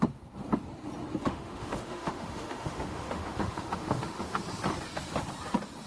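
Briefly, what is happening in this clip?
Narrow-gauge steam locomotive passing close by at low speed.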